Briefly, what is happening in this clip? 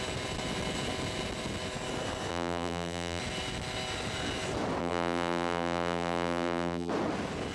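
Small two-stroke moped engine running at a steady cruising speed, its pitch held level, with wind and road noise.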